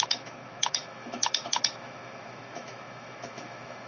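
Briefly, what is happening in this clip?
Computer mouse button clicking.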